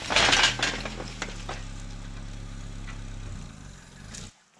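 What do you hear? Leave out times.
A vehicle engine running steadily.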